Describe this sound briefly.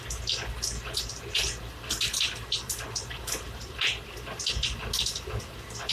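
Rain dripping.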